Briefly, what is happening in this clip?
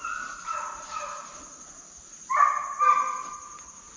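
Deer hounds barking and baying on a deer's track, in runs of rapid barks with short pauses between.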